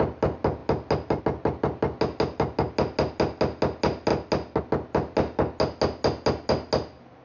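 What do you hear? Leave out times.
Small ball-peen hammer tapping a part into a Marvel Schebler carburetor body to seat it flush.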